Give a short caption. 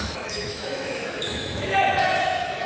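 A basketball bouncing on a gym floor during play, with scattered voices of players and onlookers ringing in the large hall.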